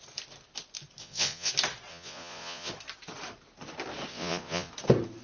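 Cardboard shipping box being opened with a box cutter: an irregular run of sharp crackles and clicks from the tape and cardboard, with scraping and rustling as the flaps are pulled open.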